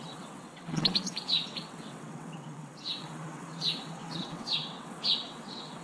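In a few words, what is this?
sparrow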